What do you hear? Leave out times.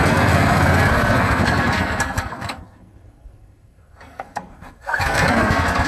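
Subaru 9 hp single-cylinder engine pull-started cold on choke.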